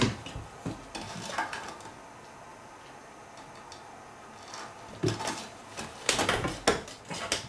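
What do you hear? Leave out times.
A cat scrambling in and around a collapsible nylon fabric play tunnel on a wooden floor: irregular bursts of rustling fabric and light knocks and clicks.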